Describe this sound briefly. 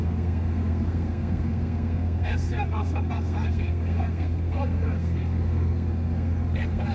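A road vehicle's engine drone and road noise heard from inside the cab while cruising.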